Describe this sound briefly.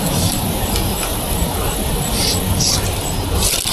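Fly line on a 3-weight fly rod swishing and rasping through the hand and rod guides in short strokes as line is stripped and cast.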